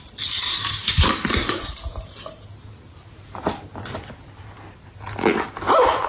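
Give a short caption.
Hands working slime and plastic toys and containers.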